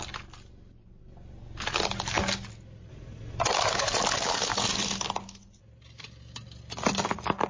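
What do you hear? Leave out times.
Plastic toys being crushed under a car tyre.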